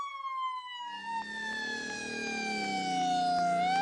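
Emergency-vehicle siren sounding a slow wail: its pitch falls steadily for almost four seconds, then begins to rise again near the end. A low vehicle rumble comes in under it about a second in.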